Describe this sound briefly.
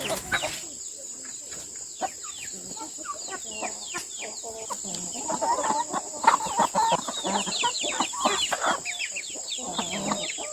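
Chickens clucking in short calls, with scattered sharp clicks and knocks and a steady high-pitched whine in the background.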